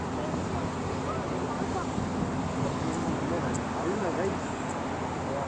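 Steady outdoor din at an even level: distant voices over the constant noise of road traffic below.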